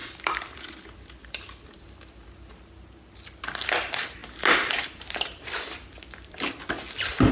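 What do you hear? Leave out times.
A large mass of mixed slime being squeezed, folded and pressed by hand, giving irregular sharp pops and crackles in clusters with short quiet gaps between them.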